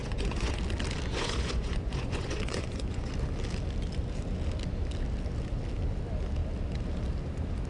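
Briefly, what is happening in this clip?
Steady low wind rumble on the microphone.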